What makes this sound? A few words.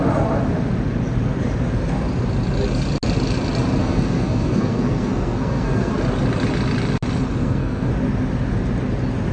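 background noise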